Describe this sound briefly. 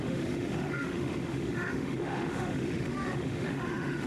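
Steady cabin roar of an easyJet airliner in flight, the even rush of engines and airflow heard from a window seat, with other passengers talking indistinctly in the background.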